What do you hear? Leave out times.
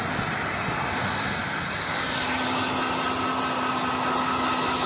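Wagner HT1000 heat gun on its highest setting, its fan and element running with a steady blowing noise as it heats window tint film to shrink it onto curved glass.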